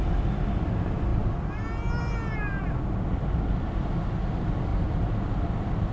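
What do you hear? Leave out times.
Steady road and engine noise of a moving car.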